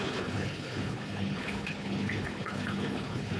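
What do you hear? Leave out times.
Steady low mechanical hum.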